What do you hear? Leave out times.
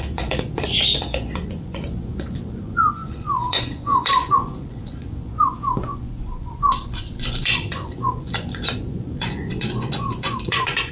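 Clicks and taps of a plastic spool of braided fishing line and a metal spooler rod being handled and fitted together on a table.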